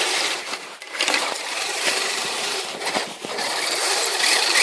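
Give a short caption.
Electric motor and gearbox of a Kyosho Blizzard RC snowcat whining as it drives its tracks through snow.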